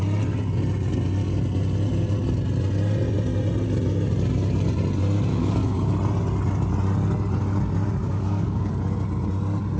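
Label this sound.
car engine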